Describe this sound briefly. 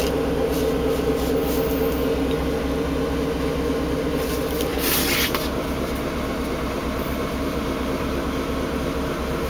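Steady low drone of a tanker's engine and deck machinery, several hums layered together at an even level.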